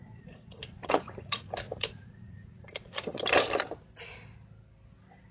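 Spider conch shells clicking and knocking against each other and the plastic basin: a series of sharp clicks, then a denser clatter about three seconds in. A steady low hum runs beneath.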